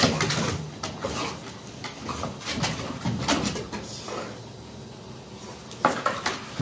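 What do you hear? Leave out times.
Dogs play-fighting.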